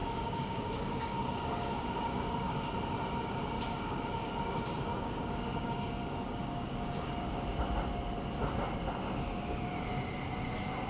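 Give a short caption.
Stockholm metro train running at speed, heard from inside the car: a steady rumble of wheels on track with high whining tones that drift slowly in pitch.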